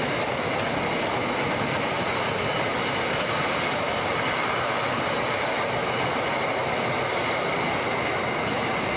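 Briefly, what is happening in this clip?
Container flat wagons of a long freight train rolling past: a steady, loud rumble and rattle of steel wheels on rail, with a thin high whine running through it.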